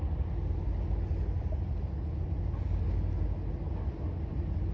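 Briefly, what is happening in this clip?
Steady low outdoor rumble of wind buffeting the microphone.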